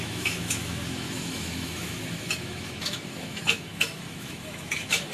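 Sharp metallic clinks, about seven spread through, as a stainless exhaust bend pipe is worked into place under a Kawasaki Ninja 1000's engine, over a low steady hum.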